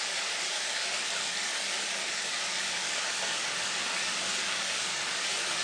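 Steady rain falling, an even hiss with no distinct drops standing out.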